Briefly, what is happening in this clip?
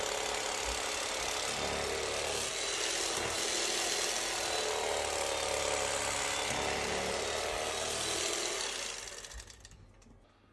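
Electric carving knife running as it saws through a silverside roast beef, its buzz swelling and easing with each slice.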